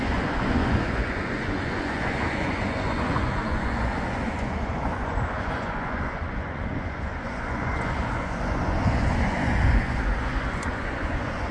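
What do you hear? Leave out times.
Bombardier Flexity 2 light-rail tram running in along the street track and slowing to a stop, over a steady outdoor rumble.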